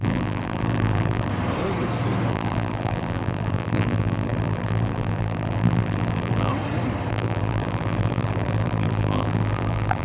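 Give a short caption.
Heavy-equipment diesel engine running steadily nearby at an even, low pitch.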